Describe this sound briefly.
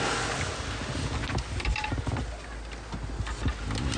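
A small wooden folding table being handled and set up on a car's cargo floor.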